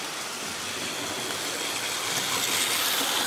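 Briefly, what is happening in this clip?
00 gauge model trains running on the layout: a steady running noise of small locomotive motors and wheels on the track.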